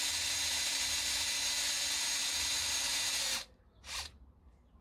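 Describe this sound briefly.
Cordless drill boring a small hole through a thick-walled aluminium tube. A few short bursts come first.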